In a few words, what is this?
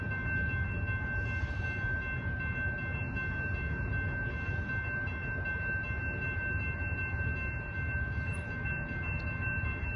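freight train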